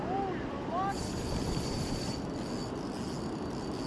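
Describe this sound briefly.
Steady rushing of river water below a hydro dam, an even low rush that holds throughout.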